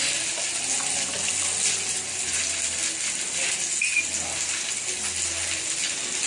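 Chicken pieces sizzling faintly on a hot stovetop grill plate as they are basted with sauce. A short high chirp comes about three and a half seconds in.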